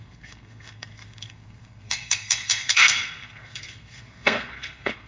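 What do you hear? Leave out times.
Small metallic clicks and ticks of a screwdriver and carburetor parts as the main jet is worked out of a Honda GX160 carburetor.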